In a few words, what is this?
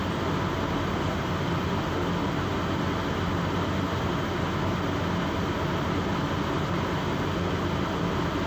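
boat engine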